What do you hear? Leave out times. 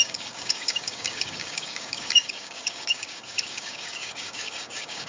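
Hand-drill fire set.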